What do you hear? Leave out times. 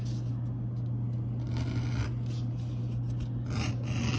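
Edge beveler shaving the corner off a leather edge, in a few short scraping strokes that peel off thin curls of leather.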